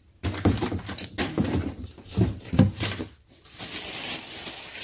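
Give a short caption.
Stainless steel pots and glass lids knocking and clinking as they are unpacked and set down, with cardboard packaging and plastic wrap rustling and crinkling.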